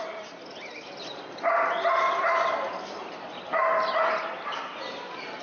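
An animal calling three times, about two seconds apart, each call loud and drawn out with a steady pitch.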